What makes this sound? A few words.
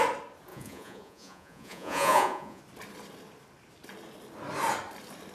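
cow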